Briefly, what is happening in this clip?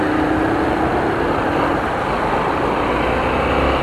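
Motorcycle heard from on the bike.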